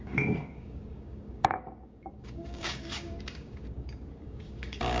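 A ceramic mug clinks and knocks on a stone countertop, a few sharp clinks with short ringing, the loudest about one and a half seconds in. Near the end an espresso machine's hot-water pump starts abruptly and runs with a steady buzzing hum.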